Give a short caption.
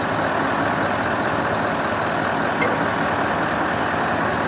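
Large diesel counterbalance forklift's engine running steadily as it lifts a heavy trailer chassis off a flatbed trailer.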